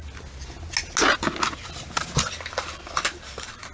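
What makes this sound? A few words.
packaging handling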